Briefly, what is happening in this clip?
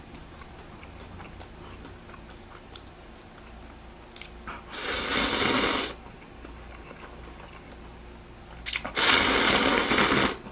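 A person slurping seafood ramen noodles from a bowl.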